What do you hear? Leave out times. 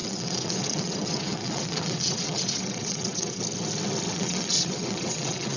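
Shoe finishing machine's motor running loudly, its sanding wheel grinding against a boot's rubber sole to strip off the old glue. A steady low hum runs throughout, and a grinding hiss swells in stretches each time the sole is pressed to the wheel.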